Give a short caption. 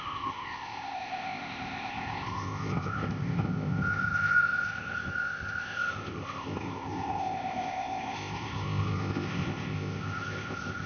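Wind buffeting the phone microphone while running.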